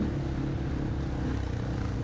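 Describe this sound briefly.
ATV (quad bike) engine running while riding, heard from the rider's seat, its pitch rising and falling with the throttle.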